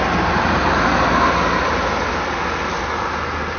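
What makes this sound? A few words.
steam locomotive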